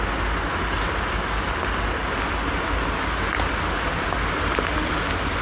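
Crickets chirping steadily in a continuous high trill, with a few faint short clicks.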